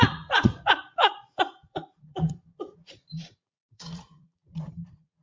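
A woman laughing in a rapid run of short bursts that grow fainter and further apart, trailing off into a few faint breathy chuckles.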